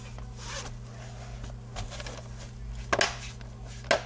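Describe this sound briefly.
Plastic snap clips of an HP 250 G5 laptop's bottom case clicking into place as the case is pressed shut around its edges: a series of sharp clicks and taps.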